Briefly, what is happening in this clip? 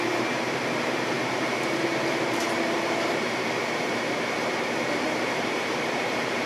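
Interior of a Denver RTD light rail car pulling away from a station and running on open track: a steady rumble of wheels on rail with a few faint wavering tones from the drive.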